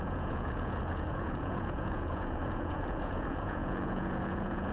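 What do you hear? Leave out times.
Slingshot race car's engine running hard, recorded from the onboard camera.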